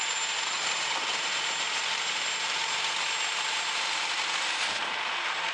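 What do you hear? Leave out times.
Mack LEU garbage truck with a McNeilus rear-loader body, heard at the hopper.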